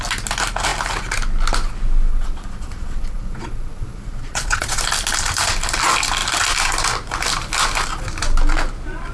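Foil wrappers of 2014 SP Authentic Golf card packs being torn open and crinkled by hand, in several bursts of rustling with quieter pauses between.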